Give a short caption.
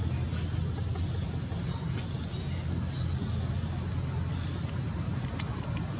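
Outdoor ambience.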